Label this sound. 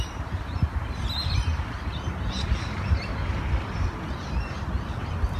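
birds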